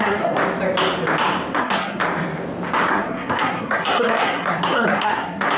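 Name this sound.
table tennis ball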